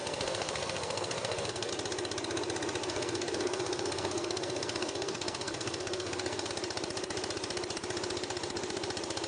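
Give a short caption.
Rice thresher running steadily while bundles of rice stalks are fed in, a loud continuous mechanical hum with a rushing noise from the threshing.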